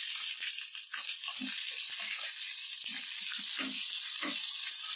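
Chopped green chillies frying in hot oil in a small steel pan for a tadka: a steady sizzle with crackling pops from the mustard seeds and curry leaves. From about one and a half seconds in, a spoon stirs and knocks against the pan.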